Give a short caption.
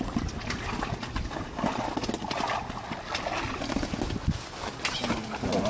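A fishing keepnet being lifted and handled, its wet mesh rustling with a scatter of short clicks.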